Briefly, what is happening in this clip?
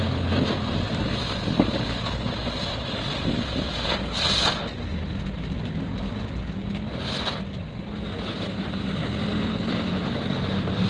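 Oxy-fuel cutting torch hissing steadily as its flame cuts through steel plate, with a few sharp clicks along the way.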